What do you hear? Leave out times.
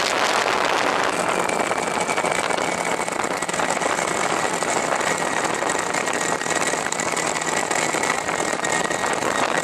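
Fox V4 ultralight aircraft in flight, its engine running steadily under heavy wind rush on the microphone.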